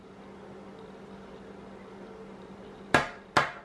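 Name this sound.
knocking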